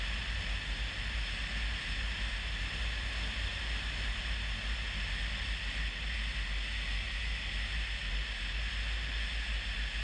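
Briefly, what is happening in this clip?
Steady road noise of a moving car: a constant deep rumble with an even hiss over it, unchanging throughout.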